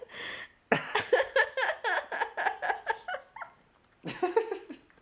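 A woman laughing hard and helplessly, a long run of quick breathy bursts of laughter, then a second shorter burst near the end.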